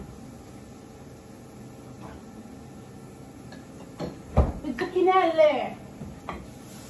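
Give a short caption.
Light kitchen clatter of dishes and utensils, a few scattered clicks.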